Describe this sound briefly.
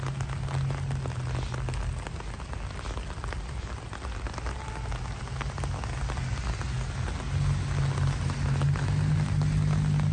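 Steady rain falling.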